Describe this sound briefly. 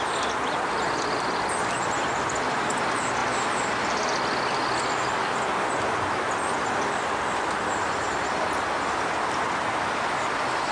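A steady outdoor rushing noise, with faint short high bird chirps scattered throughout.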